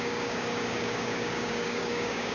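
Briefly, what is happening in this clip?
Refrigeration plant machinery running steadily: a constant mechanical hum at two pitches under an even rushing noise.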